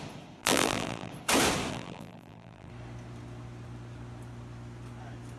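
AR-15 rifle firing two shots less than a second apart, each echoing off the walls of an indoor range; then the firing stops and a steady low hum remains.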